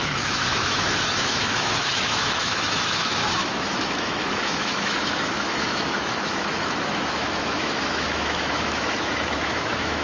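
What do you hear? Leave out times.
Beef slices and a bell pepper sizzling and spitting in a frying pan over a wood fire, a steady hiss full of small pops.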